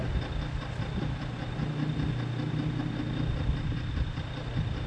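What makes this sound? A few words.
chicken plucker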